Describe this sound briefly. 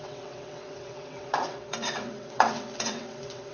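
A paratha frying in a little oil in a kadai over a medium flame, giving a low, steady sizzle.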